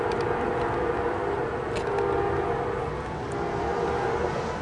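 A multi-chime K5LA air horn on a passing Amtrak train sounds in separate long blasts. One blast ends about a second in and two more follow, each about a second long. The train's running noise carries on under them.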